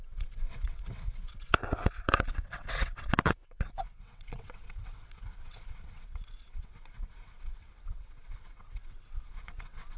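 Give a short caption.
Low, steady rumble of wind buffeting the microphone, with scattered knocks and scrapes of a climber's hands and feet on a wooden climbing wall with bolt-on holds.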